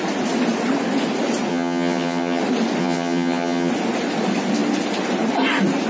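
Steady rushing noise throughout. About five and a half seconds in there is a short, loud burst of a woman's voice.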